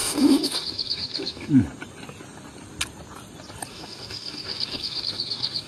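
A small bird sings two quick trills of high, slightly falling notes, about a dozen a second, each under two seconds long and a couple of seconds apart. Under it come soft chewing and mouth sounds of someone eating by hand, with a louder short smack near the end.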